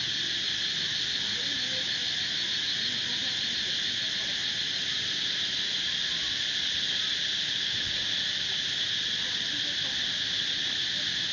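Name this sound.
insects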